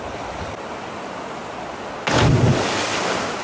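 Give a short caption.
Bodies plunging into a river pool from a rock ledge: a few sudden splashes.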